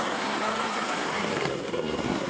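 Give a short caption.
Interskol EB-6500 petrol generator's 15 hp engine running steadily after a new spark plug and plug cap were fitted.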